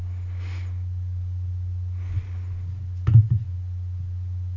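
Steady low electrical hum from the recording setup under a pause in the narration, with two faint soft hisses and one short click a little over three seconds in.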